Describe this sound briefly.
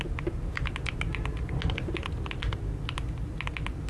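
Continuous fast typing on a Monsgeek M1 mechanical keyboard with Gateron Quinn heavy tactile switches, tape-modded with plate foam and a PE sheet: a dense, rapid stream of key clicks and bottom-outs.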